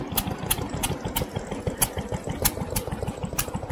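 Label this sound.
stationary engine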